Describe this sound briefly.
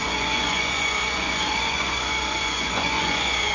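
Swivel Sweeper's small battery-powered motor running steadily with a thin whine as its brushes spin while the sweeper is pushed over the floor.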